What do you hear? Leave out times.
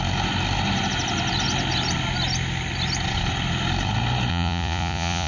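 Diesel engine of a Swaraj tractor running under heavy load as it pulls a loaded trolley out of mud.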